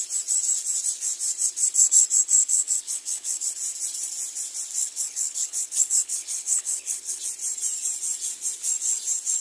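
Insect trilling high-pitched and steady in fast, even pulses, several a second.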